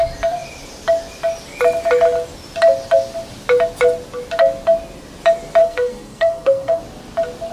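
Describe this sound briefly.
Large bamboo wind chime with six cut, lacquered bamboo tubes, knocked together and against its wooden striker by the breeze. Irregular clusters of hollow wooden clonks, each ringing at the same two pitches.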